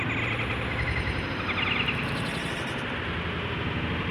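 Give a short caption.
Steady outdoor background noise, an even hiss-like rumble.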